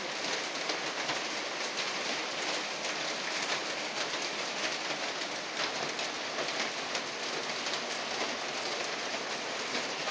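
Heavy rain pouring steadily, a dense patter of drops striking hard ground and roofs.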